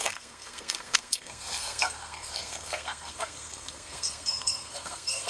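Leaves and twigs rustling and snapping as a person pushes through brush on foot, opening with a short loud hiss-like burst. From about three and a half seconds in, short high chirps repeat in the background.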